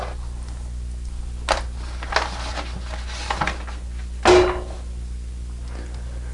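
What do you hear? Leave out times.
Handling noises.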